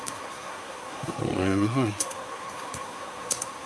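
Computer keyboard being typed on slowly, a handful of separate sharp key clicks spread across a few seconds. A short murmured vocal sound comes about one and a half seconds in.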